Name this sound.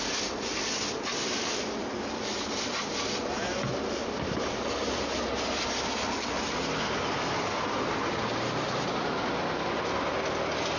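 traffic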